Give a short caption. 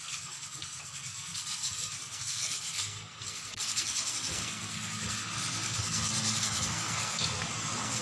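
Small internal engine parts being rubbed and sanded by hand with sandpaper to clean them, a steady scratchy rasping.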